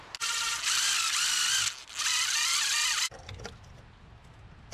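Cordless drill running in two bursts of about a second and a half each, its motor whine wavering in pitch as the bit cuts through a rubber grommet, then stopping abruptly.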